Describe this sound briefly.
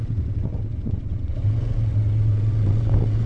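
Ducati motorcycle engine running at road speed, with heavy wind buffeting on the microphone.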